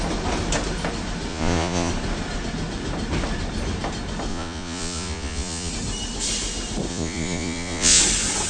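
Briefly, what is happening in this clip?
A Mobo 621-type tram heard from inside its cab while running.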